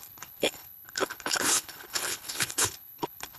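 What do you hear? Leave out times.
A sticker pack's wrapper being torn open by hand, with crinkling between the tears.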